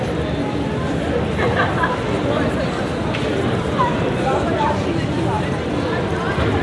Istanbul Soundscape, Sunday 16:40 Tunel
soundscape on Sunday at 16:40 Tunel, for New Maps of Time workshop